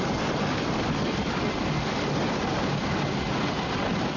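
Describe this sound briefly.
Motorized snow tow's 18.5 hp Lifan engine running steadily under load, pulling a train of loaded sleds. It is mixed with the constant rumble and hiss of the sleds running over packed snow.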